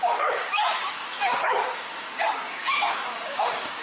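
Dog barking over and over, short sharp barks about two a second.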